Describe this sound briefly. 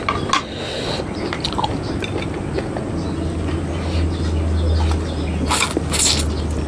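Close-up eating of spicy Samyang instant noodles: chewing and noodle slurping.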